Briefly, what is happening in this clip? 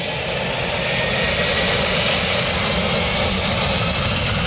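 Jet airliner engines spooling up to takeoff thrust.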